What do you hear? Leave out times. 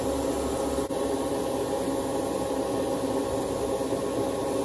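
Steady rushing air noise of an airbrush spraying gloss undercoat onto small plastic model parts.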